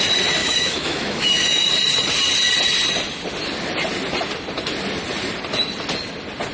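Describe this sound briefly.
China Railway 25G passenger coaches rolling past over the rails, with a steady rumble and rhythmic clicking of wheels over rail joints.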